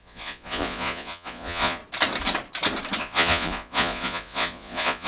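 Scooter being kick-started over and over: a rhythmic run of rasping strokes as the kick-starter turns the engine over, about two to three a second, without the engine catching.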